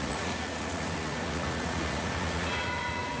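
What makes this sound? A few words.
traffic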